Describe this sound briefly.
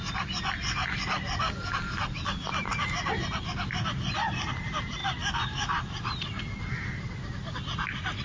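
Kohati Gultair dog panting with its mouth open.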